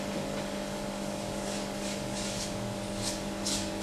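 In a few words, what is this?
sponge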